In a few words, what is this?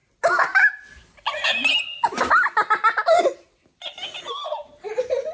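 laughter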